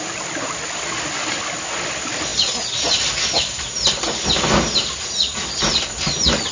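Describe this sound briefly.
Farmyard chickens.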